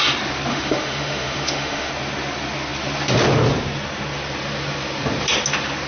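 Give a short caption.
Metal clanks and clicks of tools and suspension parts being handled in a shop.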